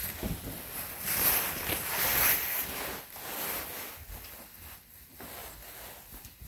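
Rustling, scuffing handling noise as a phone is carried and moved by hand, loudest for a couple of seconds about a second in, then fading to a softer rustle.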